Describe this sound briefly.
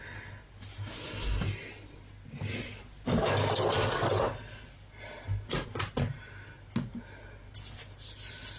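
Scattered rustles and clicks of a paper flour bag being handled.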